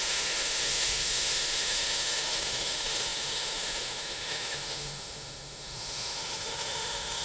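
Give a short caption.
A still very hot aluminium casting sizzling and hissing as it is quenched in a bucket of water.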